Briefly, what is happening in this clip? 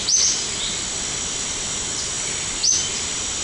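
Tropical forest ambience: a steady high-pitched insect drone.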